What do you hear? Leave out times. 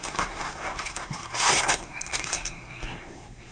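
Baseball card packs being torn open by hand: foil wrappers ripping and crinkling in irregular crackly rustles.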